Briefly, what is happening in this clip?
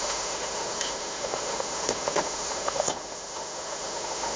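Aluminium cooking pot, lid and metal ladle clinking.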